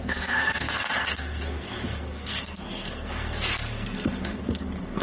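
Metallic clinking and rattling: a quick cluster of sharp clinks in the first second and a half, then two single sharp clicks near the end, over a low steady hum.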